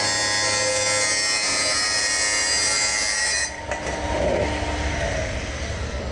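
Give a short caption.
Cordless angle grinder cutting the top off an old brass car headlight reflector: a loud, high grinding with ringing tones.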